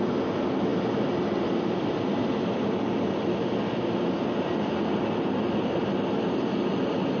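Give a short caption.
Steady loud drone of heavy airfield machinery.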